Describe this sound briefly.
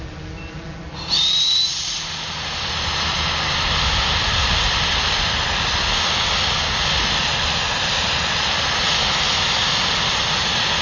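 Pressurized gas venting straight up into the air as a white vapour plume.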